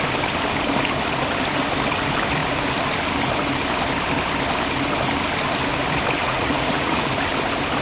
Valea Morilor Park, Chișinău, Moldova - The streamflow from the valley of the mills.
The recording of one of the streamflow from the "Valley of the mills" park.
Recorded with a Zoom H6 (SSH-6 mic)